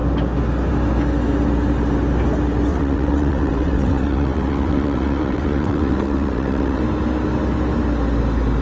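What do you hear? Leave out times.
Caterpillar hydraulic crawler excavator running, its diesel engine working steadily as the machine moves.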